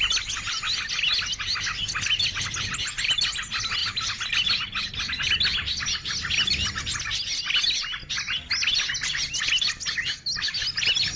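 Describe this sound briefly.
Dense chorus of small songbirds chirping and trilling rapidly, many calls overlapping without a break. It is a mixed 'noisy birds' lure recording of the kind played to draw wild birds in.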